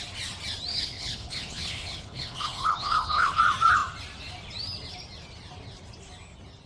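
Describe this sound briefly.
Many birds chirping and squawking at once in busy, overlapping calls.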